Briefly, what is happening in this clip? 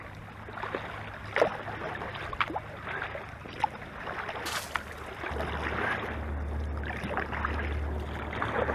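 Kayak on choppy lake water: paddle strokes and small waves splashing and lapping against the hull at irregular intervals.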